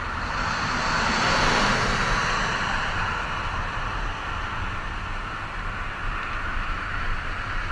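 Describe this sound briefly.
Steady hiss of freeway traffic beside the path.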